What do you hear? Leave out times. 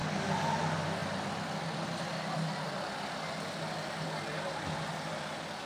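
Street traffic noise.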